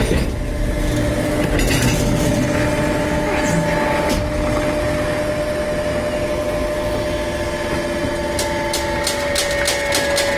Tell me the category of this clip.
Sound effects > Other mechanisms, engines, machines